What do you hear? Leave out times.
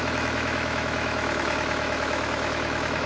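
An engine running steadily at a constant speed, an even low drone with no revving.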